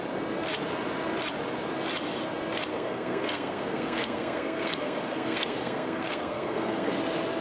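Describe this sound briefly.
TWISTER automatic die gluing and rubbering machine running, with the steady hum of its drives.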